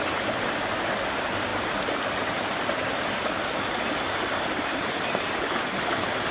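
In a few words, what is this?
waterfall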